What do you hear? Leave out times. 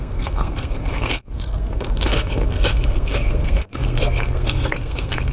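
Close-miked mukbang eating.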